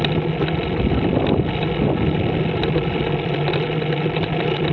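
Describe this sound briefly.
Scorpion trike's engine running steadily at an even cruising speed.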